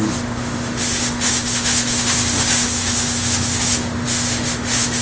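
Hand polishing of an air rifle barrel: a pad rubbed quickly back and forth along the metal, making a rapid scraping hiss that starts about half a second in. The polishing smooths the machining ridges and brings up a shine.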